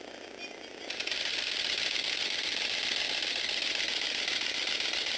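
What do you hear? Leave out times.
Lego Technic V8 engine walking robot running: a rapid, dense plastic clatter from its motor-driven pistons, gears and legs as it walks.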